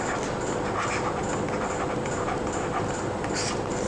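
Steady background hiss with a faint hum and a couple of soft taps: the room and microphone noise under a pause in a recorded talk.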